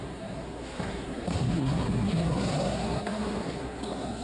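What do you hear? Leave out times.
Football kicked and bouncing on a hard sports hall floor.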